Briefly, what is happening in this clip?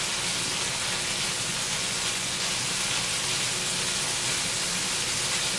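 Steady sizzling of black beans frying in a pan as a spatula stirs them, their liquid almost reduced away.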